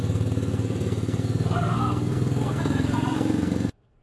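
A motorcycle engine running steadily close by, with voices over it in the middle; the sound cuts off abruptly just before the end.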